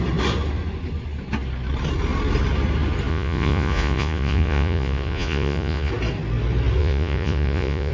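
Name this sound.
tractor engine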